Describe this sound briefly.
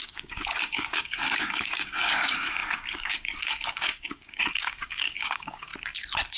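Close-miked biting and chewing of a sauce-coated Korean fried chicken (yangnyeom chicken) drumstick: repeated crisp crunches of the fried coating, with wet chewing in between.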